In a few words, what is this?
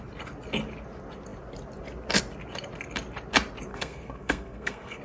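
chewing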